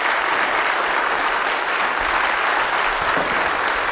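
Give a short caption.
Audience applauding.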